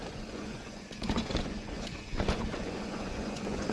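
Mountain bike riding singletrack over a dry pebble trail surface: steady tyre noise with rattles and knocks from the bike over the stones, louder from about a second in and again past the middle.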